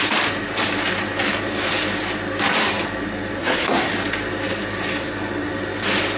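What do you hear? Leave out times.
Clothes being stuffed by hand into the drum of a front-loading washing machine.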